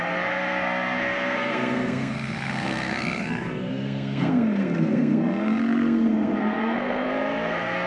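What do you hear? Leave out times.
Polaris RZR side-by-side engine running under throttle while driving over sand, its revs rising and falling.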